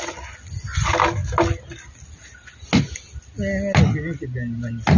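Sharp knocks, four or five of them about a second apart, made during hands-on work on a stopped small stationary engine. The engine is not running.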